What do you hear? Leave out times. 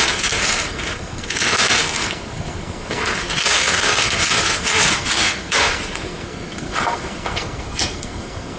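Someone rummaging through pantry shelves: packaging and items rustling and crinkling in irregular bursts.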